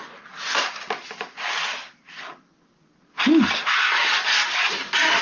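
Cardboard smartwatch box being opened: the inner tray scrapes and rubs as it slides out of its paper sleeve, in several separate scrapes, busiest in the last two seconds. A short low hum-like sound comes about three and a half seconds in and is the loudest moment.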